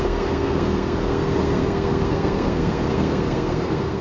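Indian FTR 1200's V-twin engine running at a steady highway cruise, heard through a helmet mic inside the chin curtain along with wind and road noise. It cuts off suddenly near the end.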